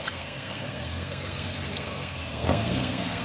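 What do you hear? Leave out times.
Engine of a tube-frame 4x4 trial buggy revving hard in repeated bursts, each rising and falling in pitch, as it works over rock and log obstacles. There are three loud spells of revving.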